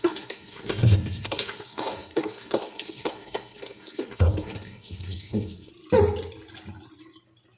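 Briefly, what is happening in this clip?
Toothbrush scrubbing the plastic impeller well of a Fluval 306 canister filter's motor head with running water splashing in the sink, plus a few knocks as the housing is handled.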